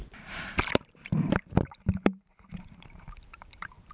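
Water splashing and gurgling as a handheld camera plunges underwater, with a rush of water early on and several sharp knocks and clicks.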